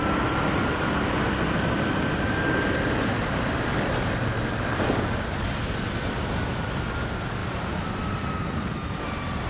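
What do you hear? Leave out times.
Yamaha Kodiak 700 ATV's single-cylinder four-stroke engine running while riding, its pitch rising and falling as the throttle is opened and eased off.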